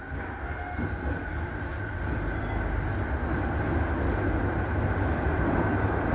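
Electric commuter train running through a tunnel on jointed, not long-welded rail, heard from the driver's cab. A steady wheel-and-rail rumble grows louder, with a few faint rail-joint clicks and a steady high tone over it.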